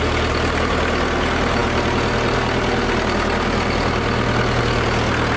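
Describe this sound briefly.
International B275 tractor's four-cylinder diesel engine idling steadily.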